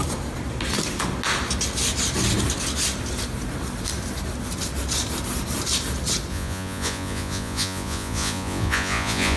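Wooden spoon rubbed in circles over the back of a sheet of paper laid on an inked relief-print plate, a soft, faint rubbing with a few light ticks, burnishing the ink off the plate onto the paper.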